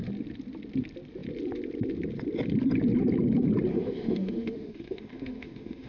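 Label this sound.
diver bubbles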